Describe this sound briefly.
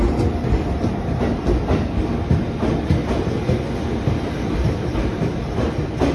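A JR 211 series commuter train set rolling past and pulling away, unpowered and towed by a locomotive.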